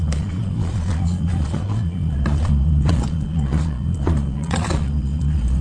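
A steady low hum with scattered light clicks and taps.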